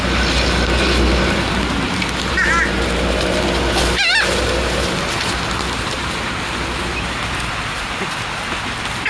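White ibis giving two short honking calls with a wavering pitch, a softer one about two seconds in and a louder one about four seconds in, over a low steady background rumble that fades about halfway through.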